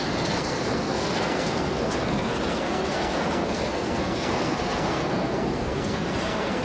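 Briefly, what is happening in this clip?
Freight train hauled by diesel locomotives rolling along the track: a steady rumble of wheels on rail with a few faint clicks.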